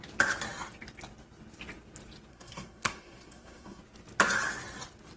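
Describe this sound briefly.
Spatula stirring pieces of chicken in a thick yogurt marinade around a stainless steel bowl: irregular scrapes and light clinks against the metal, with wet squishing.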